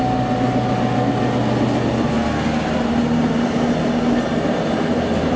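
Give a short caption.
Nohab-built DSB class MY diesel-electric locomotive's EMD 567 two-stroke V16 engine working hard as the locomotive pulls slowly away.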